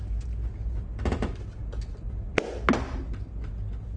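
A few short knocks and clicks of a carving knife and a diamond sharpening plate being handled on the bench, with two sharper clicks close together about three seconds in.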